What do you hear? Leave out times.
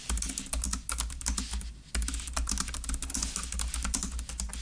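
Fast typing on a compact low-profile keyboard with round keycaps: a quick patter of key clicks in runs, with short pauses between them.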